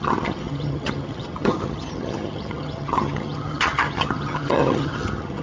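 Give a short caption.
Tennis rally.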